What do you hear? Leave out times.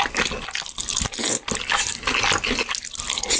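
Close-miked eating sounds: cream jjamppong ramen noodles slurped and chewed, with crunchy bites and chewing of fried side dishes such as cheese sticks.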